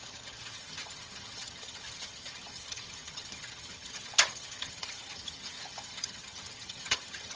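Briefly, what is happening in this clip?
Brush-pile fire crackling and hissing in steady rain, with about five sharp pops from the burning wood.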